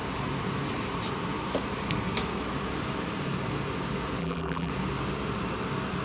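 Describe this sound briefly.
Steady background hum like a small fan running.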